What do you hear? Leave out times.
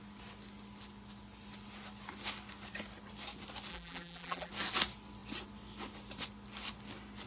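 Packing foam rubbing and scratching as small 3D-printed plastic model parts are worked out of their foam cut-outs by hand.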